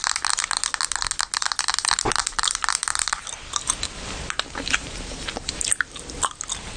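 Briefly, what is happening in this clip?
Close-miked gum chewing with crackly clicks, mixed with make-up handling sounds.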